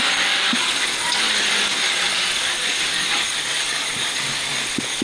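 Peugeot 106 GTi rally car heard from inside the cabin, its four-cylinder engine and road noise running at a steady moderate level. Two short sharp knocks come about five seconds in.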